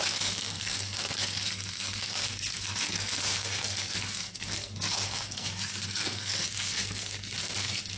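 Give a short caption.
Plastic cling film crinkling as it is stretched and pressed by hand over a metal tray of ice-cream mix.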